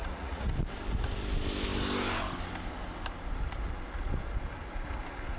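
Road traffic heard while riding an e-scooter: wind rumble on the microphone, with a vehicle rushing past at the start and a motor vehicle engine humming past, its rush peaking about two seconds in.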